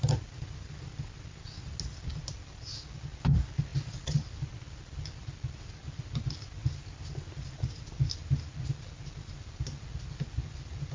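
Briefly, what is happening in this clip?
Screwdriver clicking and tapping on the brass terminal screws and metal terminal box of the coolant pump motor as the terminals are tightened.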